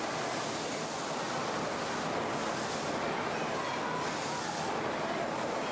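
Beijing Subway Line 1 train running along the platform in an underground station: a loud, steady rush of wheels and running gear on the rails, with a faint wavering whine on top.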